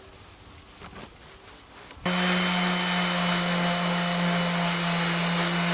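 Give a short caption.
A DeWalt random orbital sander running steadily on the rusty steel blade of a Disston crosscut saw, stripping rust and patina, with an even hiss over a steady hum.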